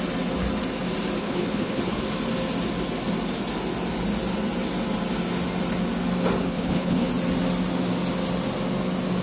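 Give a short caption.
An iRobot Roomba e5 and an Aldi robot vacuum running together, giving a steady whir of suction fans and brushes over a low, even hum, with a few faint clicks.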